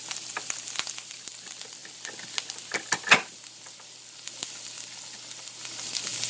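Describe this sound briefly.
Onions sizzling steadily as they fry in oil in a pan. A few sharp clicks and knocks come from a plastic wire-blade vegetable slicer being pushed through zucchini.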